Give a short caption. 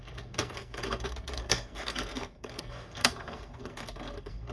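Plastic clicks, knocks and snaps from a Canon Pixma MG6820 printer's housing as its clips are pried with a screwdriver and the front panel is worked loose by hand. The clicks come irregularly and densely throughout.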